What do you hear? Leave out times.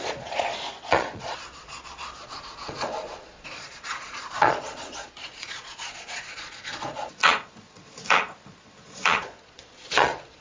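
Food preparation on a wooden cutting board.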